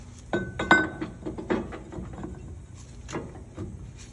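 Metal clinks and knocks of a new steel driveshaft yoke being handled and slid onto the splined pinion shaft of a truck drive-axle differential. The loudest clink, with a brief ring, comes about a second in, followed by a few lighter knocks.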